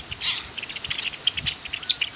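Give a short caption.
A flock of red-winged blackbirds calling together.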